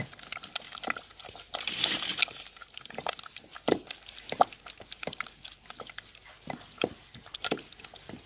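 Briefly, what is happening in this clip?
A wooden saag masher working thick, boiling mustard-greens saag in an aluminium pot. It makes an irregular run of wet squelches, knocks and pops.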